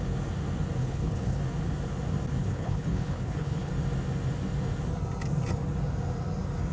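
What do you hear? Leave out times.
Steady low hum of running bench equipment, with a few faint ticks.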